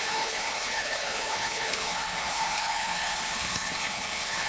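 A steady loud rush of blown air with a constant high motor whine, as from a small electric blower motor. It stays the same throughout, with a couple of faint ticks.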